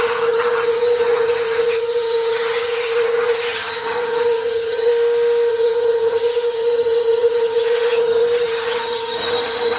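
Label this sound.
vacuum motor blower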